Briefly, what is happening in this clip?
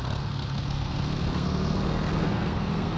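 Yamaha WR250X's single-cylinder four-stroke engine running while riding along, with wind rushing over the microphone.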